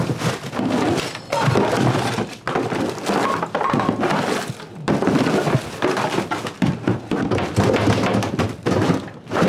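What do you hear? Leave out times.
A shovel scraping across a tiled floor and scooping piled household trash.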